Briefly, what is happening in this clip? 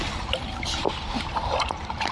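Water sloshing and splashing at close range as young fur seals swim around and nose the camera, broken by a run of sharp knocks and splashes.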